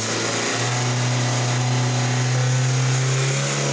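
Ford Courier diesel engine running steadily with its bonnet open, burning off soot that the DPF cleaning fluid has loosened in the particulate filter. Its pitch steps up slightly just under a second in and then holds.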